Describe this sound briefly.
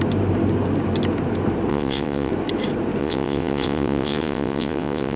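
Steady road and engine noise inside a moving car's cabin, with irregular small clicks and scrapes from the camera's hanging strap rubbing and knocking as the car drives.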